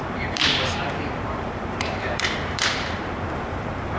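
Hands slapping a Spikeball and the ball bouncing off the round trampoline net during a rally: a loud hit about half a second in, then three quick hits around the three-second mark, each ringing on in a large echoing indoor hall.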